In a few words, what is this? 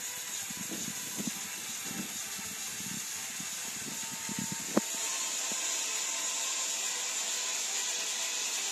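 hiss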